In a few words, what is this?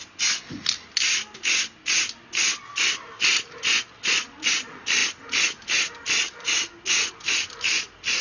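paint sprayer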